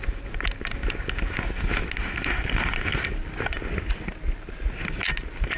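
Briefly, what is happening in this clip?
Snow crunching and scraping under a climber's boots and ice axe, in irregular sharp crackles, with wind rumbling on the microphone.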